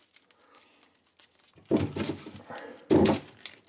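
Dry onion skins rustling and crackling as onions are handled and picked out of a plastic fridge drawer: faint clicks at first, then two louder bursts of rustling about two and three seconds in.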